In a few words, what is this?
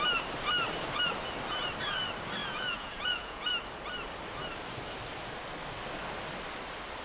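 birds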